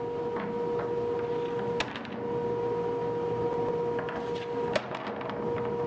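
Wooden boards set down on a table saw's metal table: two sharp knocks, about one and a half seconds in and four and a half seconds in, and several lighter clatters. Underneath, a shop machine's motor hums steadily.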